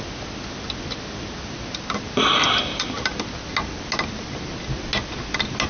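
Small irregular clicks and a brief scraping rustle from fingers handling a transistor and its wire leads while swapping it into a hand-wired preamp circuit.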